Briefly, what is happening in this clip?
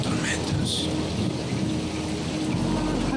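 Thunderstorm: rain falling steadily with rolling thunder.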